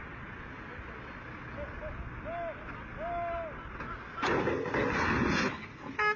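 Steady vehicle and road noise, with a few short pitched calls, then a sudden loud noisy burst lasting about a second, about four and a half seconds in.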